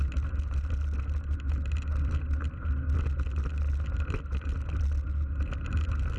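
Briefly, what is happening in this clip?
Wind buffeting an action camera's microphone while mountain biking on a dirt track: a loud, steady low rumble, with the crunch and rattle of the bike rolling over gravel underneath.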